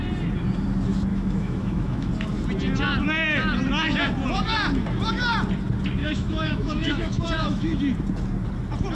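Players shouting and calling to each other across an outdoor football pitch: one raised call near the start, then a run of overlapping shouts in the middle, over a steady low hum. A couple of sharp knocks sound near the end.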